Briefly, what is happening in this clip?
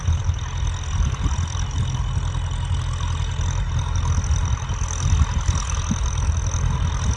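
Kubota M6040 tractor's four-cylinder diesel engine running steadily under load as it pulls a disc plough through dry soil. It grows steadily louder as the tractor approaches.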